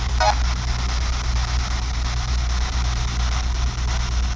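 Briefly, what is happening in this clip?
Steady low hum, with a few faint brief sounds over it.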